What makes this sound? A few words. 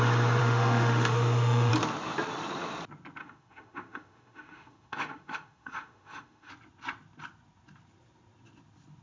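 lathe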